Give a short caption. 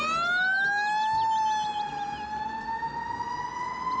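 Fire truck siren wailing.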